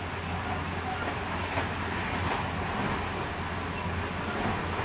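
Interior running sound of a JR West 223 series 2000 electric multiple unit, heard from a motor car: a steady rumble of wheels on rail with a thin steady high tone above it.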